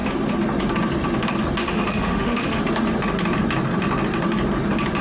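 Traditional water mill's millstone turning and grinding grain: a steady rumble and hum with rapid, irregular clatter from the wooden feed chute and the stick riding on the turning stone.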